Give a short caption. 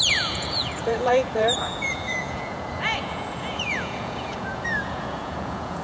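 A series of high whistled notes.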